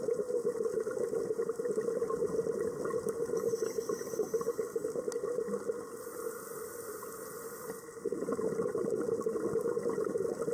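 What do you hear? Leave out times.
A scuba diver breathing through a regulator underwater.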